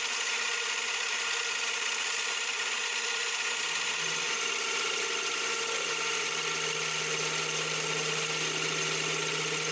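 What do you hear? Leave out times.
Metal lathe running steadily, a whine made of several steady tones as the chuck spins.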